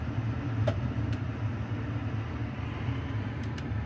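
A steady low mechanical hum, with a few faint clicks about a second in and again near the end.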